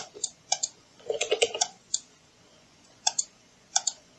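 Computer keyboard and mouse clicks: a few single clicks, a quick run of keystrokes about one and a half seconds in, then two separate clicks with quiet between them.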